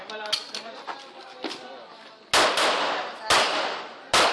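Three handgun shots about a second apart in the second half, each a loud, sharp crack.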